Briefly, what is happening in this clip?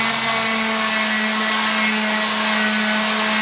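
Corded electric hand sander running steadily while sanding a wooden lathe bed extension flush, a constant motor drone at one pitch.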